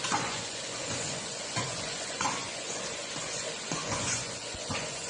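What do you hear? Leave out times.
Rice sautéing in a stainless steel pot with chicken, sizzling steadily.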